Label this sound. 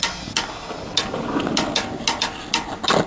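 clicks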